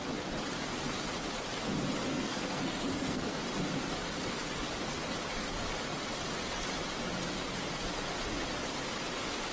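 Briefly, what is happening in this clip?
Steady rain falling, with several low rolls of thunder.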